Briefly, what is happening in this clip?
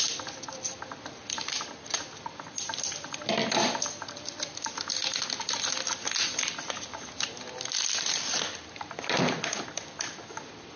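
Clear plastic packaging crinkling and rustling as an ink bottle is pulled out of its bag and handled, with scattered sharp clicks and taps of plastic on plastic.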